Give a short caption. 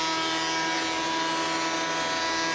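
Benchtop thickness planer switched on.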